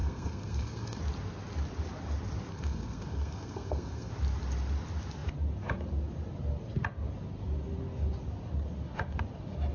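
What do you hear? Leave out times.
Porterhouse steak searing in foaming butter in a stainless steel pan, a dense steady sizzle.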